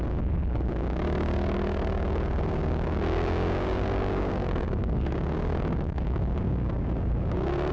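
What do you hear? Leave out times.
Yamaha Mio Sporty scooter's stock engine, fitted with a 28 mm Keihin carburettor, pulling away from a stop.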